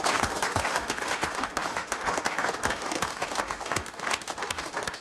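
A small group of people applauding, many hands clapping together and thinning out near the end.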